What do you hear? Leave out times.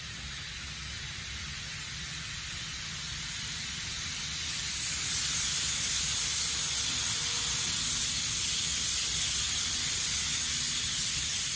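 N gauge model trains running on the layout track: a steady hissing rolling noise of wheels and motor.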